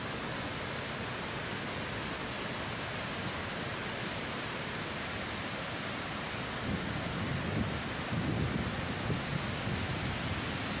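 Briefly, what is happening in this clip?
Tarbela Dam's outlets discharging huge jets of water into clouds of spray: a loud, steady rush of water, swelling now and then with deeper rumbles.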